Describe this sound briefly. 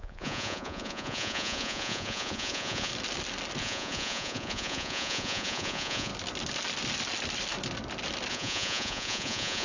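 Rain in a tornado-producing storm: for most of the stretch, many sharp raindrop taps over a deep rumble.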